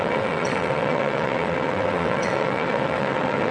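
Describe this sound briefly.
1994 Kingston hollow-spindle engine lathe running under power: a steady mechanical hum with several held tones.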